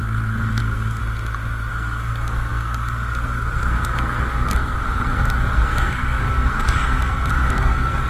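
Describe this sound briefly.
BMW R1200GS boxer-twin motorcycle riding at a steady pace on a wet road: a faint, steady low engine hum with a steady higher tone over it and scattered light ticks.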